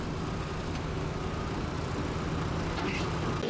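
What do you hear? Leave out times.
A pulling vehicle's engine running with a steady low rumble.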